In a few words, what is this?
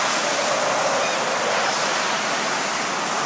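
ocean waves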